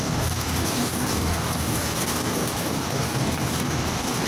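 Greenhouse's 12-inch electric exhaust fan running steadily: an even low motor hum under a broad rush of air.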